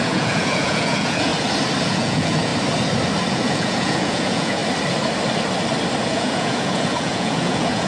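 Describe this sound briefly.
Fast river rushing steadily through rapids, its white water breaking over boulders.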